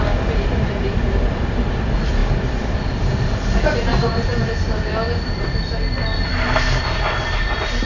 Train drumming and clacking, people chatting, passengers getting on.
Zoom H2n, 2CH, handheld.
Jihovýchod, Česko, 25 July 2019, 10:43